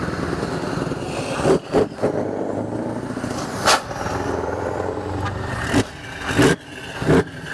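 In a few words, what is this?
truck exhaust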